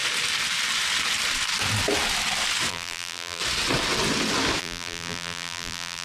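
Chicken and diced vegetables sizzling steadily in a cast iron skillet over a gas flame, with a few light knocks.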